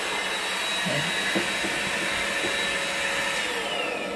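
A steady electric motor whir that winds down near the end, its whine falling in pitch as it fades.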